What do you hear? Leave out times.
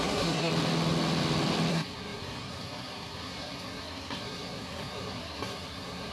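Piper PA-28's engine and propeller droning steadily inside the cabin, with a low steady hum.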